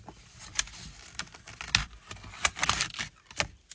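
A bundle of cardboard Little Trees air fresheners on a car's rearview mirror rustling and clicking against each other as one more is pushed onto the crowded mirror, with scattered sharp clicks and a few dull bumps from handling.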